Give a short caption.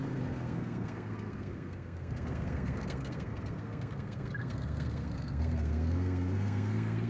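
Turbocharged Chevrolet Chevette four-cylinder engine heard from inside the cabin, accelerating hard through the gears.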